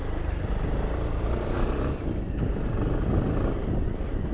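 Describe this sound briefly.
Motorcycle engine running steadily as the bike rides slowly along a rough dirt road.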